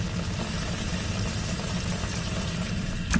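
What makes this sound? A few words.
frying pan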